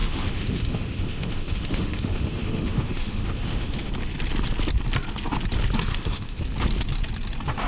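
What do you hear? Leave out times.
Nukeproof mountain bike riding down a dry, rocky dirt trail: tyres crunching over dirt and stones and the bike clattering with quick knocks over the bumps, under a steady low rumble.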